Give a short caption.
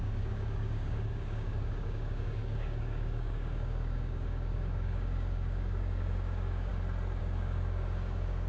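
1985 Ford Bronco's engine running steadily while driving, a loud, deep drone.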